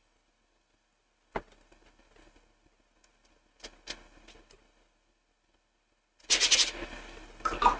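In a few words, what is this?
paintbrush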